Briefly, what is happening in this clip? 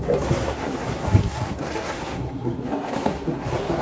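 Rustling and scraping of cardboard box flaps and plastic bags of LEGO pieces being handled, an uneven hiss with a few small knocks.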